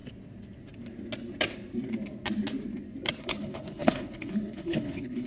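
Hard plastic parts being handled: a car air-conditioning vent and a thin plastic sheet from a DVD case tapping and clicking against each other, with scattered sharp clicks, the loudest about three and a half seconds in.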